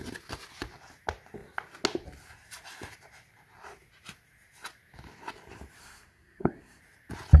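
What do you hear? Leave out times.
Scored polypropylene sheet being bent and folded by hand along its creases: scattered soft clicks and crinkles.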